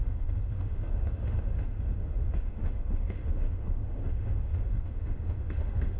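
Double-stack intermodal container well cars rolling past: a steady heavy rumble with irregular wheel clicks over the rails.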